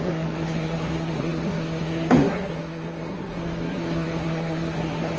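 Bobcat compact track loader's diesel engine idling steadily, with two sharp knocks about three seconds apart from the pickup bed.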